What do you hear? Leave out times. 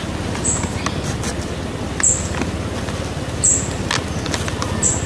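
Wood fire crackling in a portable wood-burning camp stove, with scattered sharp pops and snaps.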